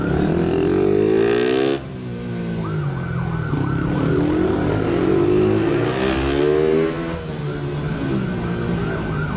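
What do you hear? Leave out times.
Police motorcycle siren in a fast, repeating yelp over a motorcycle engine revving hard at speed.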